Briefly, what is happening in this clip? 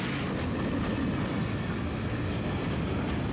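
A train passing close by: a loud, steady rumble of wheels on rail.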